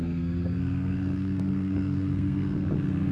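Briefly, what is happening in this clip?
Aerotow tug aircraft's piston engine idling steadily.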